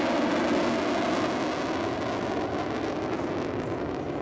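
B-1B Lancer bomber's four turbofan engines as it flies past and away: a steady rush of jet noise that slowly fades.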